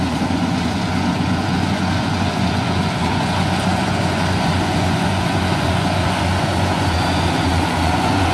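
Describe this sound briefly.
Yanmar 850 rice combine harvester running steadily under load as it cuts and threshes rice.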